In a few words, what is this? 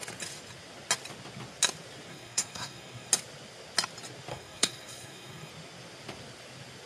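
hoe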